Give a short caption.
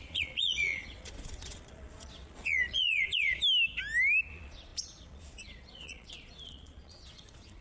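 Caged all-black songbird singing.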